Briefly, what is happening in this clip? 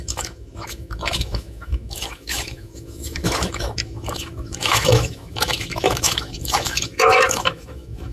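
Freshly caught fish flapping in a shallow aluminium basin: irregular wet slaps, splashes and knocks against the metal.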